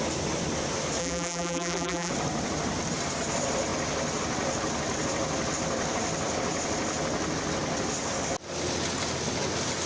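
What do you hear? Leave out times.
Corn sheller running steadily as popcorn-maize cobs rattle through it and are stripped of their kernels, over the steady run of a tractor engine.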